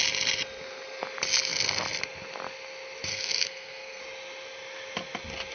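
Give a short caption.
Stick (electrode) arc welding: the arc crackles and sizzles in three short runs.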